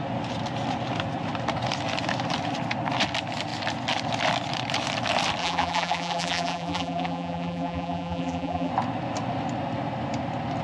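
A plastic bag crinkling and rustling as it is handled, a dense run of crackles that thins out about six and a half seconds in to a few scattered ticks. Under it runs a steady mechanical hum.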